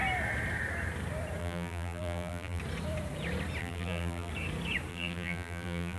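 A rooster's crow trailing off about half a second in, followed by scattered short chirps of small birds, over a steady low hum.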